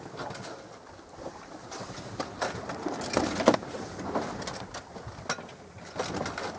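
Sea water washing and splashing along the hull of a small sailboat under way: an irregular rushing hiss with short splashes.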